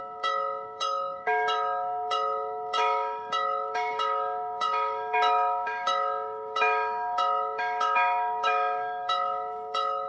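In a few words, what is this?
church bells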